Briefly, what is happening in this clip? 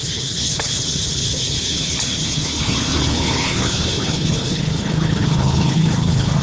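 Outdoor ambience: a steady, high insect drone.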